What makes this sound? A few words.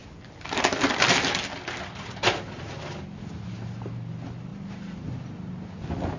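fabric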